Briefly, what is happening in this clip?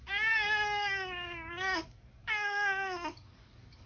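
Domestic cat meowing up at a person, six meows in a row with short gaps between them. The first and fourth meows are long and drawn out.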